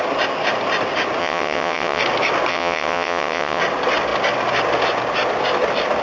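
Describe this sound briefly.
S gauge model steam locomotive and freight train running on the track: a steady mechanical rumble of motor and wheels.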